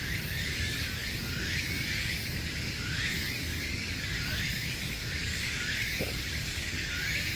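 Insects calling in a steady train of short rising calls, about two a second, over a low steady rumble, with a couple of faint clicks near the end.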